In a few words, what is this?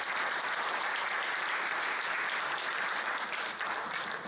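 applause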